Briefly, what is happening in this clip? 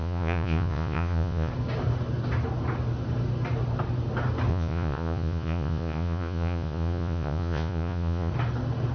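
LG DLE7300WE electric sensor dryer running with a load of bed linens tumbling in the drum: a steady low hum with irregular light ticks and taps as the laundry falls.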